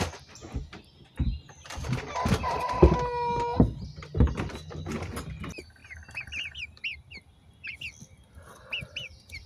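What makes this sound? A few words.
rooster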